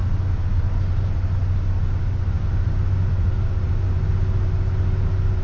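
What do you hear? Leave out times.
Double-decker bus travelling at steady speed, heard from the upper deck: a constant low engine and road drone.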